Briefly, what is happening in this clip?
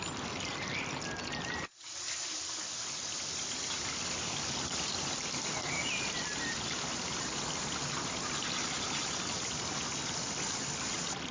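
Shallow stream water trickling steadily over rocks into a pool.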